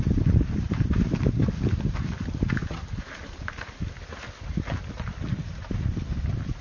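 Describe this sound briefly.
Footsteps crunching irregularly on a gravel track, with wind rumbling on the microphone.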